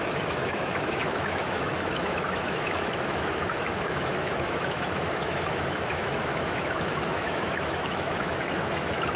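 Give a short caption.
Steady rush of running water, like a flowing stream, with a few faint drip-like clicks.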